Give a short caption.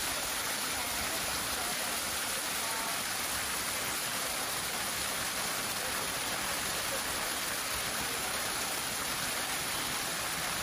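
Cold spring water pouring over a low stone ledge and splashing into a pool: a steady rush of falling water.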